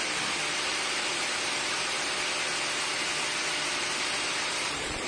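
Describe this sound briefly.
A few light knocks.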